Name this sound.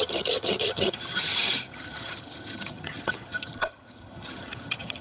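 knife batoning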